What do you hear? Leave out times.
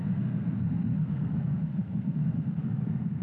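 Steady low rumble of the Falcon 9 first stage's nine Merlin 1D engines burning late in the first-stage burn, carried on the rocket's onboard audio.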